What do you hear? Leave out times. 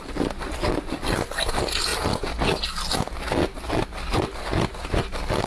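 Clear ice frozen in a plastic water bottle being bitten and crunched, mixed with the crackle of the thin bottle plastic being peeled off the ice.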